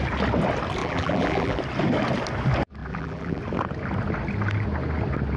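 Water lapping and splashing around a stand-up paddleboard being paddled on calm sea. About halfway through the sound drops out for an instant and comes back quieter, with a few small sharp splashes of the paddle.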